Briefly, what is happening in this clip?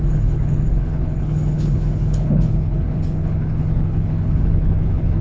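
Inside the cabin of an Alexander Dennis Enviro200 MMC single-deck bus.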